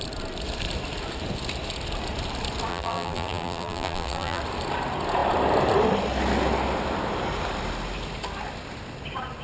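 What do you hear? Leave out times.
Bike-share bicycle riding on city pavement: wind rumbling on the bike-mounted microphone and tyre and road noise, with scattered rattles and clicks from the bike.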